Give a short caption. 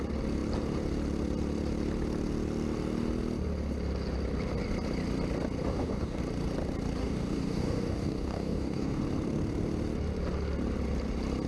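Racing kart engine at high revs, recorded from on board the kart. Its pitch dips several times as the driver lifts off for corners and climbs again on the straights.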